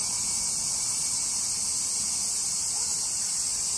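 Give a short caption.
A dense chorus of cicadas buzzing steadily at a high pitch.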